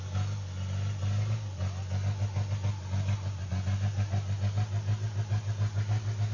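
Off-road 4x4 truck engine running steadily at a low, constant pitch, its loudness wavering.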